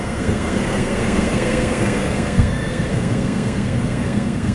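Aircraft engines at takeoff thrust with the steady rumble of the landing gear rolling down the runway during the takeoff roll, heard inside the cockpit. A single bump about two and a half seconds in.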